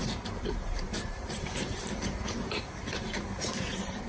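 Close-miked eating of a chicken leg: a bite, then chewing with small wet mouth clicks and smacks, one sharper click a little past the middle.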